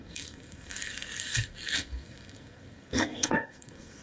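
A metal fork pressing down through a slice of soft sponge cake layered with cream, a soft tearing sound. Near the end a few sharp clicks come as the fork reaches the plate, the loudest a brief ringing clink of metal on the plate.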